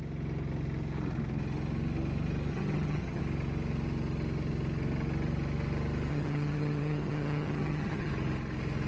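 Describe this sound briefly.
A motor running steadily with an even, low drone.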